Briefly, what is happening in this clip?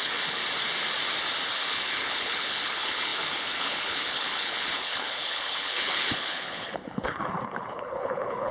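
Waterfall spilling down a rock face into a pool: a steady rush of falling water, its level jumping up or down at each cut.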